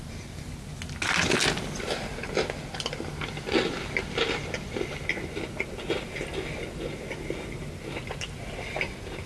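A bite snapping through a Great Value chocolate-covered crisp wafer bar, a sharp double crack about one and a half seconds in. Quiet crunchy chewing follows, with small irregular crunches until near the end.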